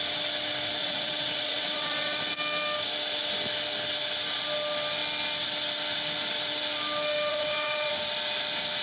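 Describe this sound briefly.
CNC router spindle carving a relief pattern into wood, with a steady high whine and a cutting hiss. Shorter higher tones come and go as the head moves along the cut.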